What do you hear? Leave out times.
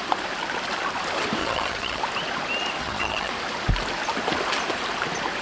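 Fast river water rushing over rapids in a steady roar of water, with a few sharp splashes.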